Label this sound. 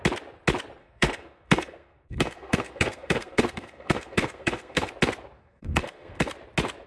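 rifle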